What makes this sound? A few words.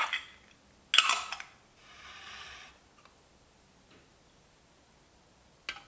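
water pouring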